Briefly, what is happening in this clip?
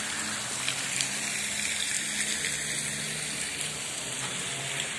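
Tiered garden fountain's water falling and splashing into its pool, a steady, even hiss.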